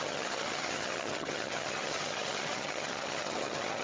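Hurricane wind and heavy rain, a steady rush of noise, with a single sharp knock about one and a half seconds in.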